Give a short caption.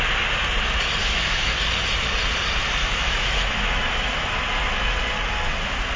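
Blizzard wind buffeting the camera's microphone: a loud, steady rushing noise with a deep rumble.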